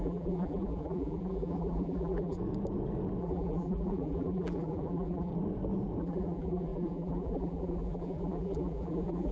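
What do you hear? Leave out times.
Steady wind rumble on the microphone of a bike-mounted action camera as a road bike climbs at about 20 km/h, with a few faint ticks scattered through it.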